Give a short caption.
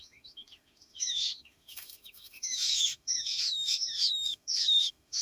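Skylark nestlings begging for food as a parent feeds them.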